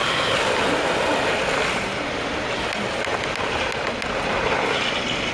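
Battery-powered Trackmaster toy train running: a steady whir with sharp clicks, five in quick succession about halfway through and one more near the end.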